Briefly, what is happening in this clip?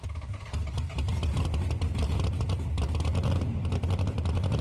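Drag-car engine of a 1963 Ford Falcon running loudly with a rapid, uneven beat.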